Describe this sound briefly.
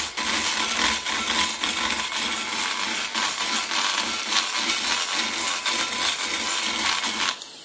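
A high-speed die grinder spinning a carbide burr, cutting into the cast-iron port of an EQ Vortec cylinder head to reshape the short side radius.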